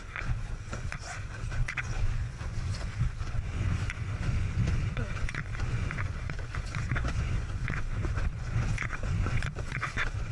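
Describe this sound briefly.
Windsurf board planing fast over chop: a steady low rumble of wind and rushing water on the body-mounted camera, broken by frequent sharp slaps and knocks as the hull bangs across the waves.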